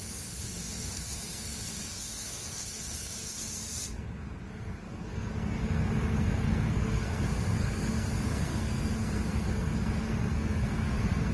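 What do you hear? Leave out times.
Paint spray gun hissing steadily as it lays a pearl coat over a car's body.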